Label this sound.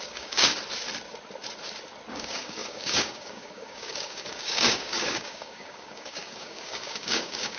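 dry leaves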